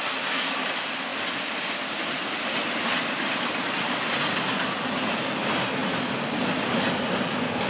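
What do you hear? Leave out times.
Freight train of autorack cars rolling past at close range, steel wheels running steadily on the rails.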